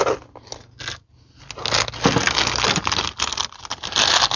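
Plastic being handled, crinkling and rustling: a few light clicks about the first second, then continuous rustling that grows louder near the end.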